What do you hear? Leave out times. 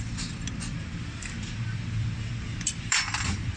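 Small metallic clinks as spanners and fuel-line fittings are handled on a tractor's CAV diesel injection pump.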